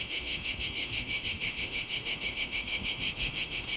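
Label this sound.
insect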